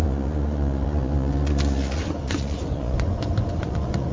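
Steady low road rumble inside a moving passenger van's cabin, with a few faint ticks about halfway through.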